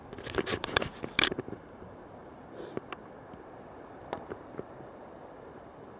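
Bicycle riding up a rough road: steady wind and road noise, with a quick cluster of clattering knocks about half a second to a second in and a few single clicks later.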